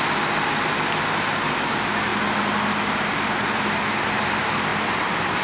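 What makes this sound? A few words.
traffic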